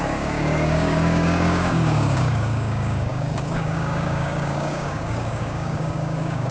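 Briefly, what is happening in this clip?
Motorcycle engine running under way, with wind and road noise.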